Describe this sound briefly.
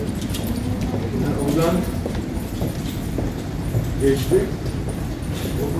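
Airport terminal ambience: footsteps clicking on a hard stone floor and scattered voices of travellers in a large hall.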